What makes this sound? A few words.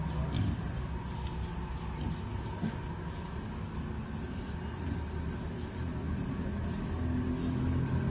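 insect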